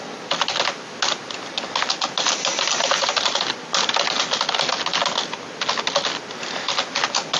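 Typing on a computer keyboard: runs of quick keystrokes in bursts, broken by brief pauses.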